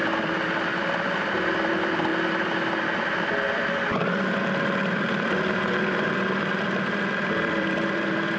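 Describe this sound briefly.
Hamilton Beach food processor motor running steadily.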